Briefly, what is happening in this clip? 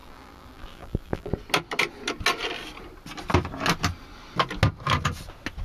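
Motorhome cupboard drawers and doors being handled.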